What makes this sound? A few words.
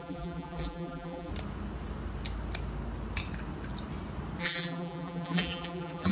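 egg cracking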